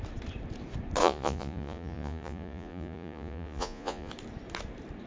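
Clear sticky tape and plastic wrapping being snipped with scissors and pulled off a plastic food container: a run of short, sharp crackles and snaps, the loudest about a second in and a few more around three and a half and four and a half seconds in.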